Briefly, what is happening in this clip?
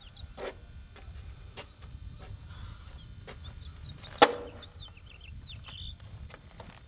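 Small birds chirping over a low outdoor rumble, with scattered light clicks.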